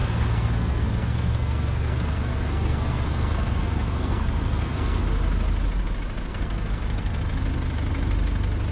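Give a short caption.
City street traffic heard from a bicycle-mounted camera, with wind and road noise.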